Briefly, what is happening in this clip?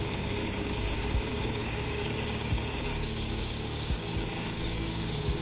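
Bench tile saw with a thin diamond blade running, its motor humming steadily, as a shard of glazed china is fed into the blade and cut.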